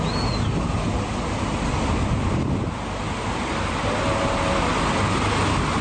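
Ocean surf breaking and washing in whitewater, with wind rumbling on the microphone.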